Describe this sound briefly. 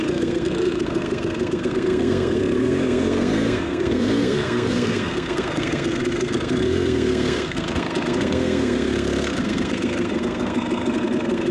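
KTM 300 two-stroke dirt bike engine idling, with repeated short throttle blips that rev it up and down in two stretches during the first two-thirds.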